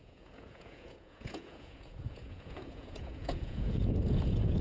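Mountain bike rolling down a dirt trail, with tyre rumble and wind rushing on the microphone growing louder as speed builds over the second half. A few sharp clicks and rattles of the bike over bumps.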